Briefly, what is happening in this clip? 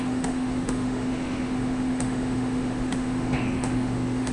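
Computer mouse clicking, a dozen or so short, irregularly spaced clicks, over a steady low electrical hum.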